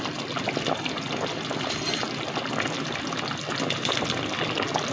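Pot of chicken tinola soup simmering on the stove: faint, steady bubbling, with a few soft clicks about four seconds in.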